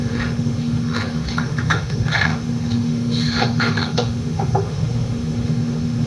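A run of short, faint clicks and scrapes as a marinade injector syringe is refilled from a small glass bowl: the needle knocks against the glass, then the plunger is worked with the syringe held upright. The clicks stop about five seconds in, over a steady low hum.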